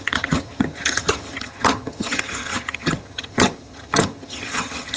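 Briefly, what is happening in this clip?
Hands stretching, squishing and folding a fluffy turquoise shaving-cream slime in a metal bowl, giving a run of sticky clicks and crackles as the slime pulls apart and presses together.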